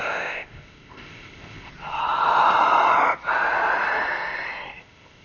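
A man whispering in a breathy, drawn-out voice: a short whisper at the start, then a longer, louder one from about two seconds in until about five seconds in.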